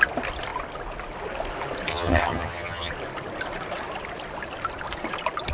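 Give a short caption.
Shallow seawater trickling between boulders and pebbles at the shoreline, a steady patter of small gurgles and drips.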